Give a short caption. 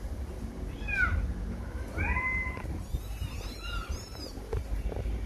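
Kittens mewing over and over.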